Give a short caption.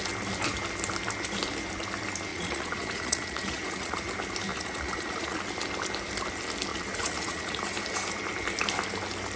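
Chital fish curry gravy boiling in an open wok: a steady bubbling with many small pops.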